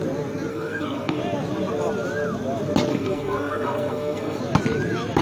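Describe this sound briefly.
Volleyball being struck by players' hands during a rally: sharp smacks at irregular intervals, about a dozen in all.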